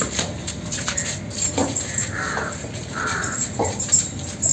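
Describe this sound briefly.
Young German Shepherd whimpering faintly.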